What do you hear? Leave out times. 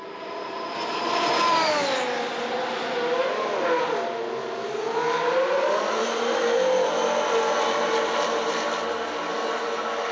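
2018 Formula 1 car's 1.6-litre turbocharged V6 hybrid engine running loud.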